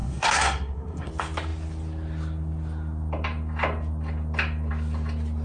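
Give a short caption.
An impact wrench hammering steadily to loosen a front-suspension nut on a C10 pickup, a low, rapid rattling buzz, with a few sharp clicks of metal on metal.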